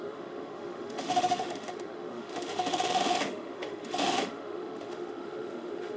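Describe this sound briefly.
Singer 241-12 industrial sewing machine, its motor humming steadily.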